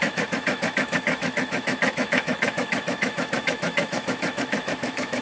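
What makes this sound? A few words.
embroidery machine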